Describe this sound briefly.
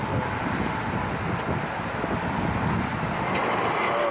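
Twin jet engines of a Boeing 767-300 on final approach, a distant low rumbling roar that grows gradually louder, mixed with wind on the microphone.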